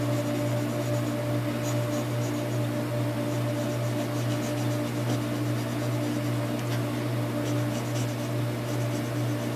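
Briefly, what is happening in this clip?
Mechanical pencil lead scratching on paper in short, irregular sketching strokes, over a steady low hum.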